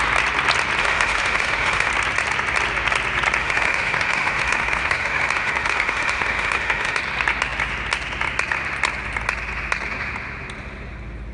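Applause after a table tennis point, with a run of sharp individual claps over it. It fades out about ten and a half seconds in.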